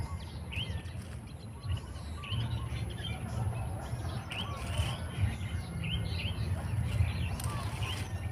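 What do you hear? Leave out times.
Baby birds in a nest chirping, with short high calls in quick clusters.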